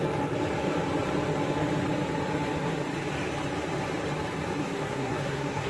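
A steady mechanical drone with hiss, unchanging throughout.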